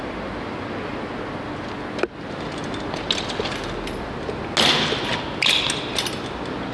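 BMX bike hitting the concrete twice about a second apart in the second half, each hard impact followed by the chain and frame rattling, over steady street background noise. A single sharp click comes a third of the way in, and a few lighter knocks fall in between.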